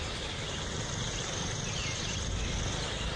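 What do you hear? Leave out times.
Tropical outdoor ambience: a steady high insect chorus.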